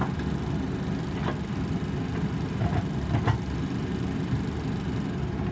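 JCB backhoe loader's diesel engine running steadily, with a few short sharp knocks.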